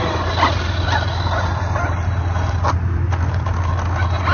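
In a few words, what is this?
RC car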